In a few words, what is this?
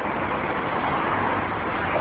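traffic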